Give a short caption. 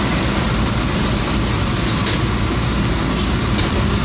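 Subway train rumbling steadily, heard from inside the lead car as it pulls out of the station into the tunnel, with scattered clicks and rattles.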